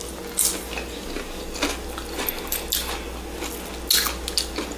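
Close-miked chewing of a mouthful of deep-fried battered seafood, with scattered crisp crunches and one sharper crunch near the end, over a faint low hum.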